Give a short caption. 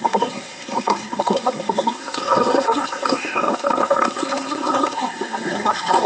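Blue painter's tape being pulled off the roll in short, squeaky strips and pressed down across the seams of plywood panels, with light taps of hands and tape on the wood.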